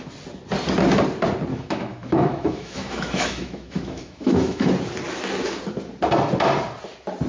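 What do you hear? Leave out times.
Handling of a chainsaw's shipping box and packaging: irregular rustles, knocks and scrapes as it is opened and the contents are taken out.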